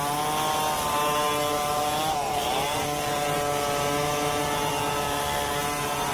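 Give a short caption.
Large two-stroke chainsaw running at full throttle, ripping lengthwise through a hard acacia mangium log; its engine pitch wavers up and down as the chain bites and eases in the cut.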